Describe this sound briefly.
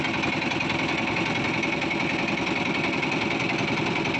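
Motorboat engine running steadily under way, a constant fast-pulsing chug.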